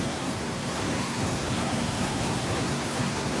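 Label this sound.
stream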